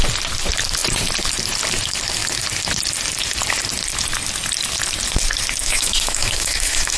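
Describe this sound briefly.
Chopped tomatoes and green peppers frying in a pan over a campfire.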